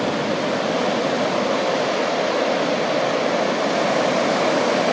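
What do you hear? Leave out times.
Ocean surf breaking and washing up the shore: a steady, even rush of noise in which no single wave stands out.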